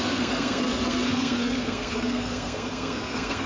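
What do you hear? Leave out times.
N gauge model train running on the track, its small electric motor whirring and wheels rattling over the rails.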